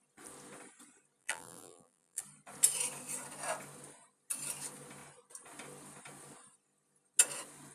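A flat spatula stirring a thick fish and taro curry in a metal pot: about six scraping strokes with short gaps between them, some starting with a sharp knock of the spatula against the pot.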